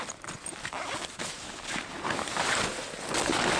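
Irregular rustling and scuffing of tall grass and fabric as a person moves about and rummages through a nylon backpack, louder from about three seconds in.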